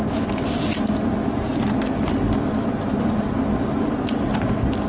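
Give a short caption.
Baseball trading cards being handled and slid through the hands, giving faint scattered clicks and rustles of card stock.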